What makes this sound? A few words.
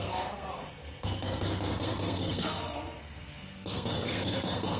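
chasing hammer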